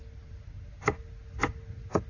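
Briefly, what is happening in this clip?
Knife chopping food on a wooden cutting board.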